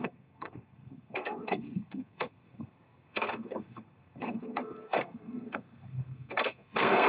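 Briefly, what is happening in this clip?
Epson WorkForce inkjet printer running its initial ink-charging cycle: irregular mechanical clicks and clatter from the print-head carriage and ink pump.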